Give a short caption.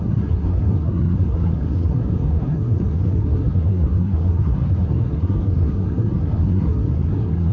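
Steady cabin noise of an Airbus A321-231 on approach, heard from a passenger seat: its IAE V2500 engines and the airflow make a low, even rumble with a faint steady hum above it.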